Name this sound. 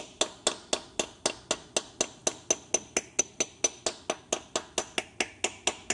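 hammer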